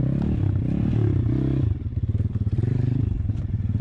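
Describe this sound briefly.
Apollo RFZ pit bike with a swapped-in 150cc single-cylinder engine, revving up and down as it is ridden along a rough trail.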